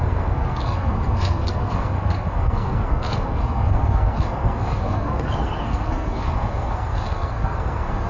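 Outdoor ambience dominated by a steady low rumble of wind on the microphone, with light rustling and footsteps through grass and fallen leaves as the filmer walks.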